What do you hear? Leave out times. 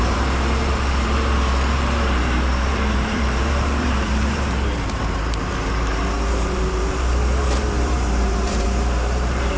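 Diesel engine of a truck loaded with stone, running steadily under load on a rough road.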